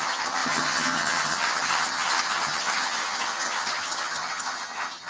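Large audience applauding steadily, then dying away near the end.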